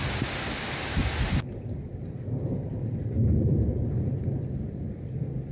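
Heavy thunderstorm downpour hissing, breaking off abruptly about one and a half seconds in. After that, lighter rain with a low rumble of thunder that swells around three and a half seconds in and then fades.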